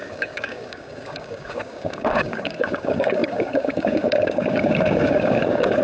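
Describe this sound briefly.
Scuba regulator breathing underwater, picked up through the camera housing.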